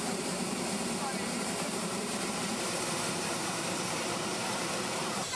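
Hot air balloon propane burner firing in one long blast, a steady loud roar that stops near the end.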